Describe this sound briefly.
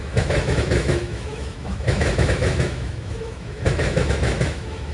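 CSX freight train cars rolling past at a steady speed.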